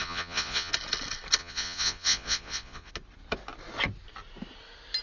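A bolt and nut being worked by hand into a plastic armrest bracket on a van seat: quick small clicks and rubbing of metal against plastic, thinning out after about three and a half seconds.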